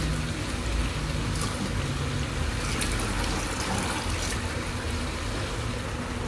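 Water trickling and splashing into a steel basin as handfuls of wet chopped sweet potato leaves (matembele) are squeezed out and lifted, heaviest about halfway through.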